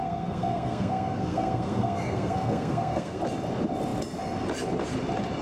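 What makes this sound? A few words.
level crossing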